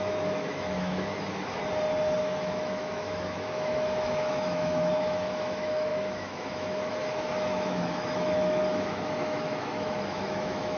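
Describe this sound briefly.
Shark Rotator upright vacuum running over an area rug: the steady rush of suction with a high motor whine on top, swelling and easing slightly as the cleaner head is pushed back and forth.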